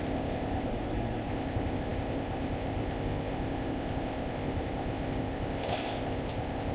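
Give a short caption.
Steady low background hum of room noise, with a few faint soft sounds scattered through it.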